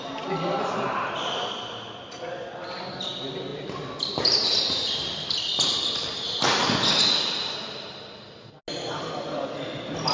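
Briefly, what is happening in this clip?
Badminton doubles rally in a large, echoing sports hall: rackets striking the shuttlecock and players moving on the court, mixed with people's voices.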